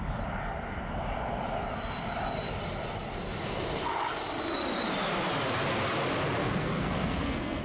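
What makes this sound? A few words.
fighter jet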